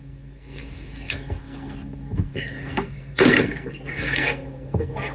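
Scattered knocks, clicks and rustling in a small room over a low steady hum. One sharp knock, the loudest sound, comes a little past halfway, followed by a brief rustle.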